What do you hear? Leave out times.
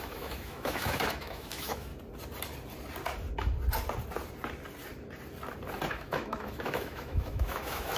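Irregular rustling and crinkling with small knocks and clicks: flowers and their packaging being handled.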